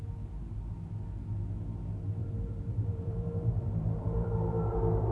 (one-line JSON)
{"title": "Cartago, CA, USA - Highway 395 Ambient Traffic through Cattle Guard", "date": "2014-08-15 11:00:00", "description": "Metabolic Studio Sonic Division Archives:\nAmbient Highway 395 traffic sounds as heard through cattle guard grate next to roadway. Recorded on H4N with shure VP64 microphone inside cattle guard piping structure", "latitude": "36.38", "longitude": "-118.02", "altitude": "1129", "timezone": "America/Los_Angeles"}